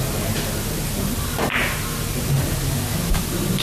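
A billiard shot on a five-pin (skomar) carom table: one sharp click of cue and ball about halfway through, followed by a few fainter clicks and a dull knock as the balls roll on and collide.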